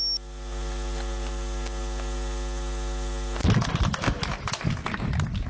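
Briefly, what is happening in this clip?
Public-address system giving out a steady electrical hum and buzz with a high whine while the microphone is being handled and adjusted at its stand.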